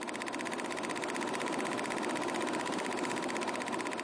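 Film projector running: a fast, even mechanical clatter of rapid clicks that holds steady.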